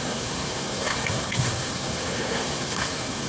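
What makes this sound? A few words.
LEGO bricks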